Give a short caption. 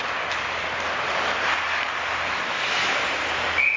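Ice rink noise of skating play.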